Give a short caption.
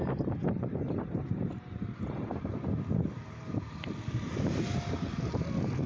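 Wind rumbling in gusts on the microphone.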